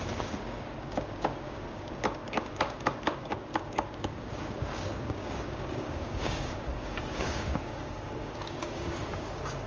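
Steady low rumbling noise with a quick run of about eight light clicks, around four a second, starting about two and a half seconds in, and a few scattered clicks elsewhere.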